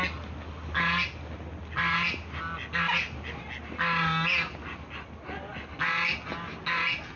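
Domestic geese honking, about seven loud calls spaced roughly a second apart, one near the middle held longer than the rest.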